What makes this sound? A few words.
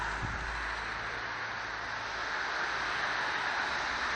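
wind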